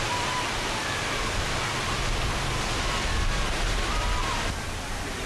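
Steady, loud rushing hiss of a waterfall, starting abruptly, with a few faint short chirps over it.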